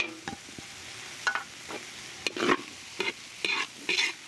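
Diced hotdog hitting a hot steel wok of ground meat and carrots and frying with a steady sizzle. A metal spatula knocks once just after the start, then scrapes and tosses the mix in strokes about twice a second from the middle on.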